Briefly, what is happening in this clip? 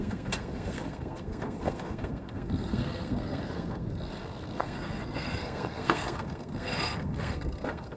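Sailboat genoa sheet winch being cranked with a winch handle to haul the genoa in after a tack, its ratchet clicking in irregular runs over wind noise.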